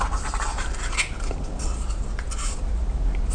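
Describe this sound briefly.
Fingers handling a small cardboard jewelry box and lifting off its lid: faint scratchy rubbing and small light taps of card on card and skin, scattered through.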